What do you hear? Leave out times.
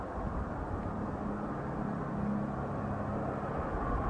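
Pratt & Whitney JT8D turbofans of an approaching Boeing 737-200, a jet rumble that grows steadily louder and brighter as the airliner nears on final approach.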